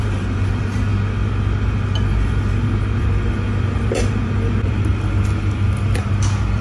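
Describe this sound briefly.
Wire whisk stirring crepe batter in a ceramic bowl, with faint scraping and a few light clinks of the whisk against the bowl.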